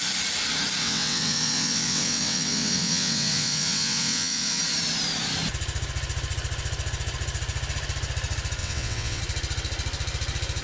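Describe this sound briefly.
Angle grinder grinding a welded motorcycle muffler smooth, its high whine dipping and rising as the disc bites into the metal.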